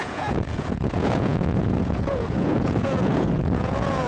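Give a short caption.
Young men on a slingshot thrill ride yelling.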